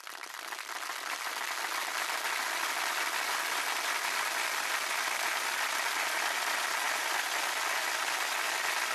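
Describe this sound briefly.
Audience applauding in a theatre.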